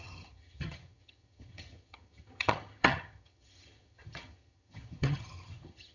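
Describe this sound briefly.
A wooden chair being moved on a wooden floor.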